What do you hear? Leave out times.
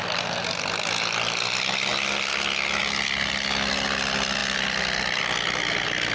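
Piston engines of two vintage biplanes flying past together: a Blackburn B-2 with its four-cylinder de Havilland Gipsy Major I, and a de Havilland DH60X Moth.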